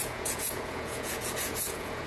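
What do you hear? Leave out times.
Hand nail file rasping back and forth across a fingernail, in spells of quick scratchy strokes with a few longer runs of filing.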